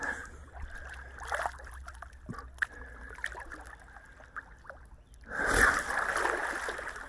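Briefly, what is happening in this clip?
Swimming-pool water splashing and lapping as people move and swim in it.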